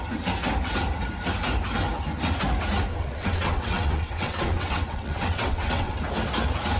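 Factory machinery running: a steady, rhythmic clatter over a low drone.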